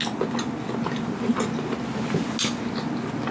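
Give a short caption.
A person chewing a mouthful of burger with lips closed.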